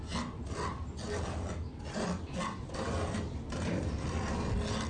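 Wooden spoon scraping and stirring dry cornmeal as it toasts in a hot pot, a rhythmic rasping of about two to three strokes a second.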